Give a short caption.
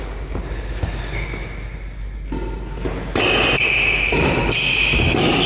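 Badminton rally: sharp hits of rackets striking a shuttlecock, with shoes squeaking on the wooden sports-hall floor, all echoing in the large hall. The hits come irregularly, with two quieter spells between rallies.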